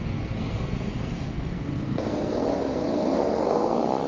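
Wind rumbling on the microphone of a moving bicycle. From about halfway in, a motorcycle engine passes close, its pitch rising and falling as it goes by.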